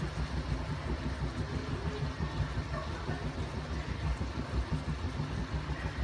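Meat and a whole fish frying in oil in a steel wok: a steady sizzle over a constant low rumble.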